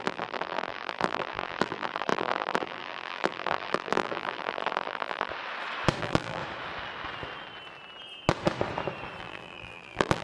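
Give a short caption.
Starmine fireworks barrage.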